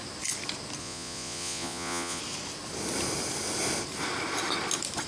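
Small metal clicks and faint scraping as a steel snap ring is levered into its groove with a small screwdriver on a Shimano Nexus 8-speed hub sprocket. One sharp click about half a second in, a few lighter clicks near the end.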